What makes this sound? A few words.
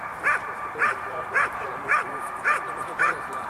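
dog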